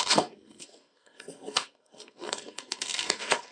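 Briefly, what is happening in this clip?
Cardboard headphone box being opened by hand: the packaging scrapes, rustles and tears in irregular bursts as the printed outer sleeve is slid off the inner box.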